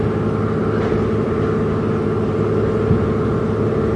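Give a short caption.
Boat engine running steadily with a constant hum.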